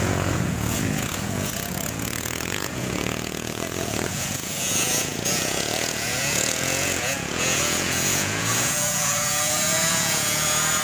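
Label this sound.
motorcycle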